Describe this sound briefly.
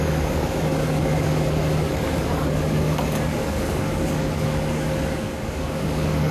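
Steady airliner cabin hum: the drone of ventilation and engines.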